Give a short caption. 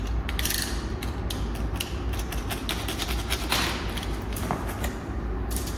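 Unpacking handling sounds: scattered clicks and snaps as plastic cable ties are cut with a utility knife, and rustling as foam packing blocks and bubble wrap are pulled off an electric scooter.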